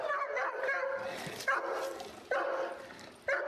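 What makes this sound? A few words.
dog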